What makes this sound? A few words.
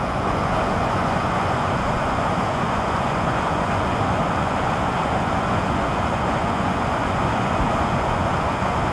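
fountain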